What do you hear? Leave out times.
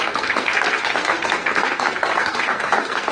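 An audience applauding, many hands clapping in a dense, steady patter.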